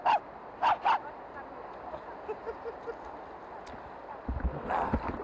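A dog barking four times, in two quick pairs about a second apart, over a steady rush of water and wind. Near the end there is heavy low buffeting and splashing as the small jet boat meets broken surf.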